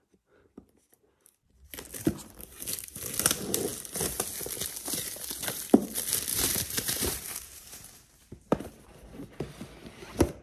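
Plastic shrink wrap being torn and peeled off a cardboard box, crinkling and crackling continuously from about two seconds in. The crinkling eases after about eight seconds, with a few knocks as the box is handled.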